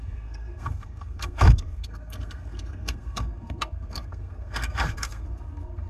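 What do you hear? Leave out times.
Plastic dashboard trim panel and its wiring connector being handled: scattered small clicks and light knocks.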